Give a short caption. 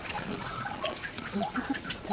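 Water trickling and dripping, with many small ticks and a faint murmur of voices.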